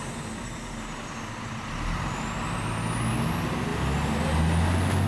via ruggi 8 - waste truck
waste truck at work